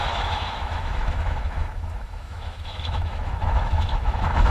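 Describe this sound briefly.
Wind buffeting the microphone on an exposed sea cliff.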